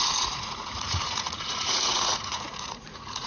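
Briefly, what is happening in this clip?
Plastic candy toy being handled: three short bursts of rattling and clicking.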